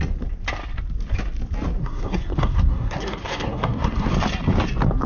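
Irregular sharp knocks and clicks of hard objects, several a second, over a steady low background noise.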